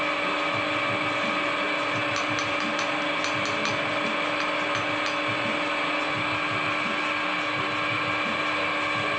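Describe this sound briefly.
Drill press motor and spindle running steadily: an even mechanical whine made of several steady tones over a gear-like rattle.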